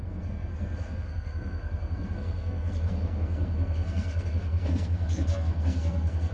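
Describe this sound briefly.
A single diesel locomotive running light, its engine giving a deep steady drone that grows louder as it approaches. A thin high whine runs above the drone.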